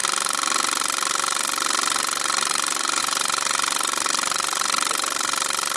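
Film projector running: a steady mechanical whir with a fast, even flutter.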